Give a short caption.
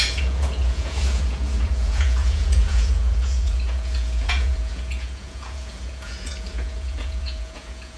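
Mealtime handling noises at a table: a few light clicks.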